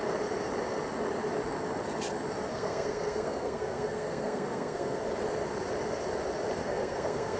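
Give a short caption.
Two propane torch burners firing into a small crucible furnace with a steady rushing noise, heating silver to melt.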